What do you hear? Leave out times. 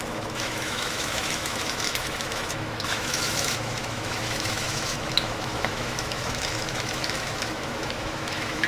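Moong dal pakodas deep-frying in hot oil in a kadhai, a freshly added batch of batter: a steady sizzle with a couple of small crackles.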